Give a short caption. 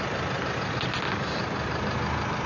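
Mercedes-Benz A-Class hatchback moving slowly while being re-parked, its engine running with a steady low rumble.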